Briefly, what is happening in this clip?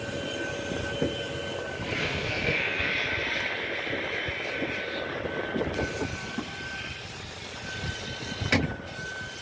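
Track-guided ride car running along its guide rail, a steady rumble with a thin high whine that keeps cutting in and out. A few sharp knocks sound as it goes.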